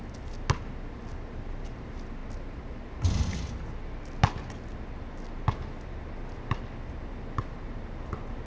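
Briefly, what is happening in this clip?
Basketball dribbled on a concrete court.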